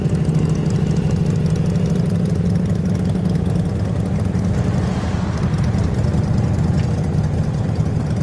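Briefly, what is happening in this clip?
Several motorcycles idling together, cruisers and a big scooter, with a steady low engine note.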